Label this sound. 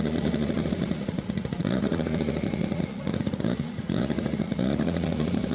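race car engine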